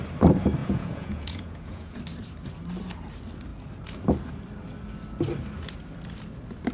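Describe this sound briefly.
Strips of leaf packing being pulled out of the neck of a glazed earthenware pickling jar: scattered rustling, tearing and scraping against the ceramic.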